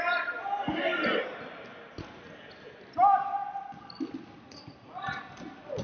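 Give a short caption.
Dodgeballs thrown and bouncing off a hardwood gym floor and walls, with players' voices calling out in a large echoing gym.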